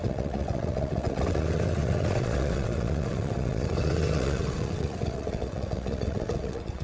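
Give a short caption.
Outboard motor running steadily as a small aluminium fishing boat moves across the water.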